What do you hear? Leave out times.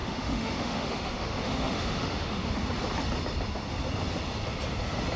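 Long container freight train hauled by an EF210 electric locomotive rolling past at about 60 km/h.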